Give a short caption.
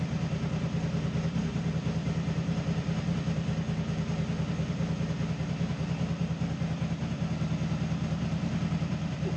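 Honda VFR800's V4 engine idling steadily.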